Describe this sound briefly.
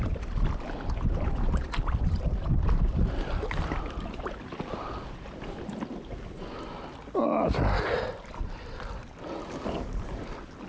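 Magnet-fishing rope being thrown and hauled in by hand.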